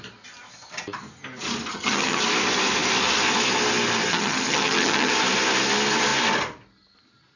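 Cordless power driver with a 10 mm socket running steadily for about five seconds on a bolt, starting about one and a half seconds in and then stopping. A few knocks of tool handling come before it.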